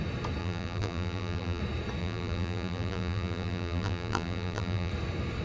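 A few scattered light taps and clicks of a stylus on a pen-tablet computer's screen during handwriting, the clearest about three and a half seconds in, over a steady faint low hum.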